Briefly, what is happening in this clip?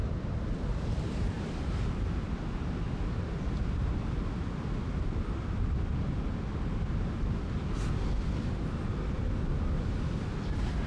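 Wind buffeting the microphone outdoors: a steady low rumble with a few faint rustles.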